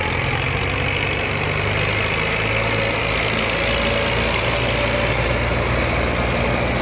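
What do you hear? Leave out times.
Diesel tractor engines running steadily under heavy load, hauling a loaded trolley out of soft sand with one tractor chained to the front of the other.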